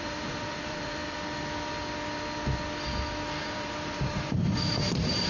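A steady electrical hum of room tone. A soft knock comes about two and a half seconds in, and near the end a brief clatter of knocks with a high, ringing, metallic tone.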